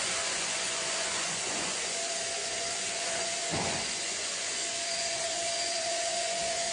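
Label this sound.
vacuum cleaner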